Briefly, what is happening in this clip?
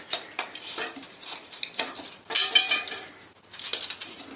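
Steel tape measure pulled out and laid along flat steel bar stock: the blade rattles and clicks.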